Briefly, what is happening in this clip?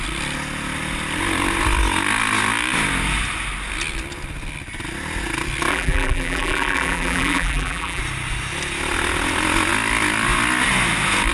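Motocross bike engine heard from on board, revving up and down as the throttle is opened and closed. Its pitch climbs and falls repeatedly.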